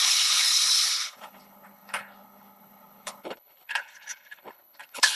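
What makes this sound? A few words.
lathe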